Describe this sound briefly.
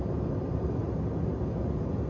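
Steady cabin noise of a Bombardier CRJ-900 airliner, the even low rush of airflow and its two rear-mounted GE CF34 turbofans heard from inside the passenger cabin. A few faint clicks sound over it.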